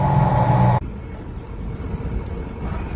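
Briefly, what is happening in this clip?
Steady electrical hum with a high, even whine and fan-like hiss from a solar charge controller running under load.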